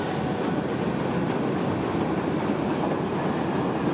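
Freight train of double-deck car-carrier wagons rolling past close by: a loud, steady rumble of steel wheels on the rails.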